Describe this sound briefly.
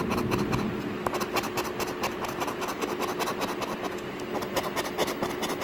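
A coin scraping the coating off a paper scratch-off lottery ticket in many quick, short strokes, with a faint steady hum underneath.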